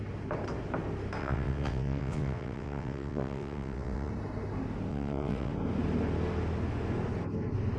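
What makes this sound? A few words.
glass jar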